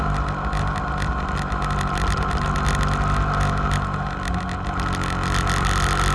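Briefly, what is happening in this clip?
Motorcycle engine running at highway cruising speed, with heavy wind rush on the microphone.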